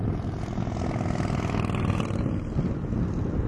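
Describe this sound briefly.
Wind buffeting the microphone.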